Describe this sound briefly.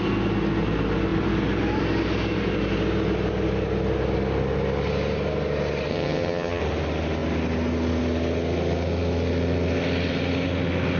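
Claas Jaguar 970 forage harvester chopping maize and blowing it into a trailer, with Case IH tractors running alongside: a steady, mixed drone of heavy engines whose pitch shifts a little as the machines work.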